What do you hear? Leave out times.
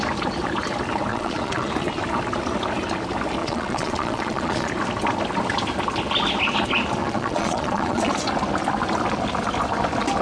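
Chicken curry boiling hard in a large iron wok, a steady dense bubbling, with a few sharp clinks of a steel ladle as curry is scooped and poured into a metal bowl.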